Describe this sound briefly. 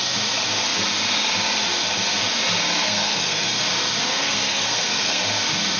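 Vertical belt sander running while the corner of a wooden board is pressed against the moving belt and sanded round. There is a steady hiss of abrasive on wood over the machine's low hum.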